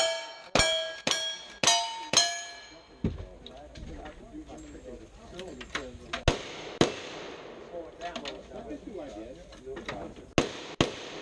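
Six gunshots about half a second apart, each followed by the brief ring of a struck steel target plate. Then voices talk while two more pairs of sharp shots sound, one pair midway and one near the end.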